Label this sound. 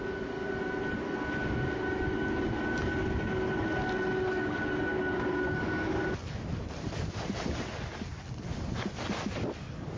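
skis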